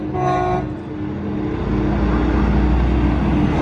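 Semi-truck air horns blowing: two short blasts about half a second and half a second in, then another starting near the end, over the steady drone of passing diesel trucks.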